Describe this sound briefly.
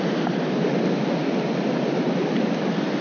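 Steady rush of a fast river running over rocky rapids, an even, unbroken noise of moving water.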